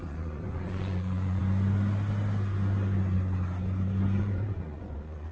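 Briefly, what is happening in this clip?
City bus engine and road noise heard from inside the cabin while the bus is driving.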